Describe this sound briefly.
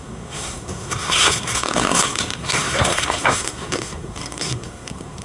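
Glossy magazine pages being turned by hand.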